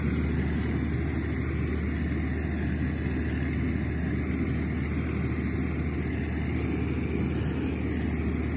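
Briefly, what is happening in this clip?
Steady, unbroken low engine drone, like a heavy vehicle running, with no change in pace.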